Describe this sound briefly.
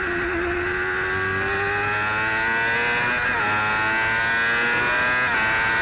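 Racing motorcycle engine at high revs under full throttle, its pitch climbing steadily as the bike accelerates down a straight.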